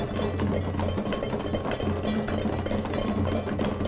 Rain as leaded falling petals (or an ancient sardinian shamanic ritual))
Province of Carbonia-Iglesias, Italy